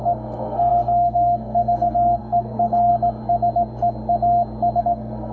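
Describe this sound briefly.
Computer-sent Morse code (CW) bulletin from W1AW, heard through a Yaesu FTdx10 transceiver as a single mid-pitched beep keyed in evenly timed dots and dashes over a low hum.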